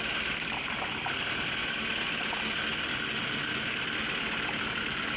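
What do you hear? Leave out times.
Fishing boat's engine running steadily at idle, over a constant hiss of rain and sea.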